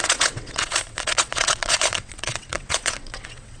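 A 3x3 Rubik's cube being turned quickly by hand through its edge-swapping algorithm: a rapid, irregular run of sharp plastic clicks and clacks as the layers snap round.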